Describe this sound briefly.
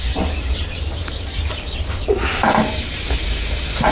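Hands working in the foliage of a juniper bonsai make a few short taps and clicks over a low steady rumble.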